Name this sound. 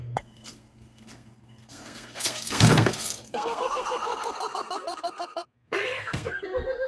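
laughter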